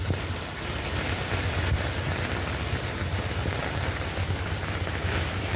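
Steady hiss of an old film soundtrack, with a few faint clicks and pops scattered through it.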